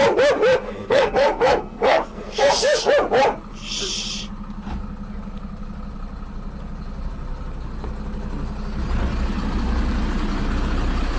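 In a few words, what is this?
dog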